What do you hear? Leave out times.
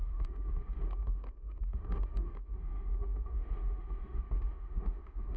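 Mountain bike descending a rocky singletrack: heavy wind buffeting on the camera microphone, with a constant rattle and many sharp clicks as the tyres and bike bounce over loose stones.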